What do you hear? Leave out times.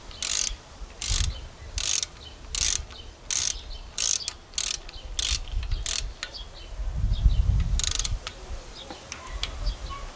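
Ratchet head of a torque wrench clicking in a dozen or so short rasping strokes as bolts on the engine's timing-chain guides are run down.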